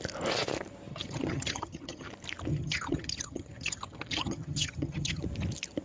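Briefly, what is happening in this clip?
Close-miked wet chewing and lip smacking of soft rice vermicelli soaked in sweet coconut milk. There are many sharp smacks in quick succession, with a few heavier squishy mouthfuls.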